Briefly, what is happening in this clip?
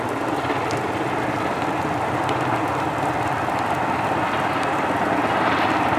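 BR Britannia class 7MT 4-6-2 steam locomotive No. 70013 working a passenger train, heard across open country as a steady exhaust rumble mixed with wind noise on the microphone.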